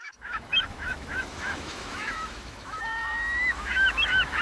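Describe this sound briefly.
A flock of geese honking and calling on a tidal estuary: a few spaced calls.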